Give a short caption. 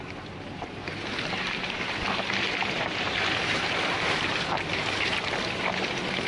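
Pickup truck crawling along a rough, muddy dirt track: a steady low engine hum under the hiss and splatter of the tyres through mud and wet ground, with scattered clicks of stones and debris.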